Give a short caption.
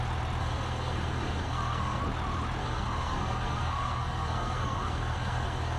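Cessna 172S's four-cylinder Lycoming engine at taxi power, heard as a low, steady hum through the cockpit intercom audio.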